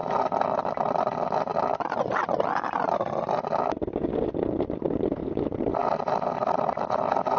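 Drip coffee maker brewing noise, a steady noisy hiss, run through audio effects. The processing changes abruptly every two seconds or so, and one version has a wobbling, warbling pitch.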